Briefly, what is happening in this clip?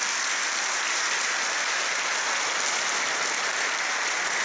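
The last held chord of an unamplified four-voice a cappella group dies away.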